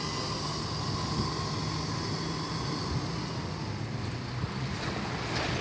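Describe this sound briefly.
Two diesel buses pulling out one after the other and passing close by, engines running under load with the pitch rising and falling as they move off.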